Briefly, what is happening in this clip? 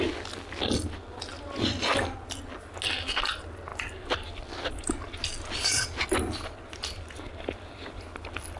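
Close-up chewing of rice and mutton fat curry, eaten by hand: a run of short, irregular wet clicks and smacks.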